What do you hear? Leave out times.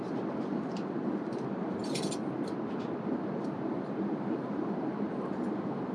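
Steady in-flight cabin noise of a Boeing 787-8 airliner.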